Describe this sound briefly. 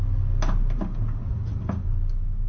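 Hand ratchet working a bolt out of an engine-bay bracket: scattered clicks.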